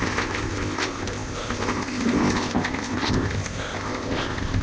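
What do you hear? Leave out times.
Norco Range enduro mountain bike descending a dirt trail at speed: steady rolling tyre noise and wind on the microphone, broken by frequent sharp knocks and rattles from the bike over bumps.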